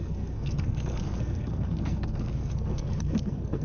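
A steady low rumble with wind on the microphone, broken by scattered sharp knocks and taps as a freshly caught bonito (little tunny) is swung aboard and handled on a fibreglass boat deck.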